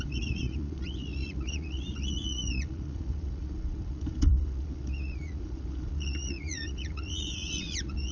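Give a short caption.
Downy peregrine falcon chicks giving thin, high begging chirps in quick irregular bursts while being fed, over a low steady rumble. A few sharp knocks.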